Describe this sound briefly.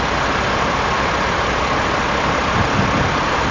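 Level crossing warning bells ringing continuously while a passenger train approaches.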